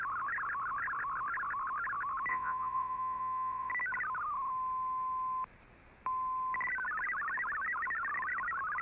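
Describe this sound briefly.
Shortwave digital-mode broadcast through the receiver.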